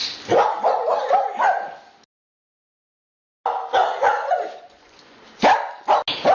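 A dog barking and yipping in quick runs of short calls, with the sound cutting out completely for about a second and a half near the middle.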